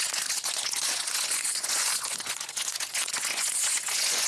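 Foil wrapper of a trading-card pack crinkling in the hands, a dense continuous crackle.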